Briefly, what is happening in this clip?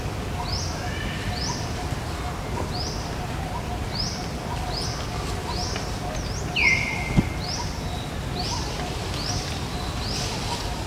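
Forest birds calling.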